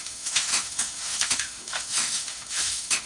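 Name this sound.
pickaxe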